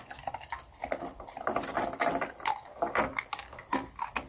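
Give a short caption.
Jindo dog eating dry food from a plastic bowl: irregular crunching and small clicks and rattles of kibble against the bowl.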